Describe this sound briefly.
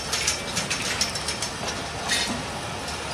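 Passenger coaches of a departing express train rolling slowly past on the track: a steady rumble with many irregular sharp metallic clicks and clanks from the wheels, bogies and couplings.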